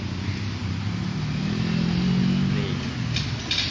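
Road traffic of cars and motorcycles passing close by, with a steady low rumble. One vehicle's engine hum grows louder about one and a half seconds in and fades again before the end.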